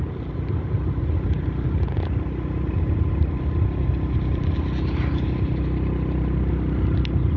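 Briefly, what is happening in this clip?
Motorbike engine running while riding, with road and wind noise.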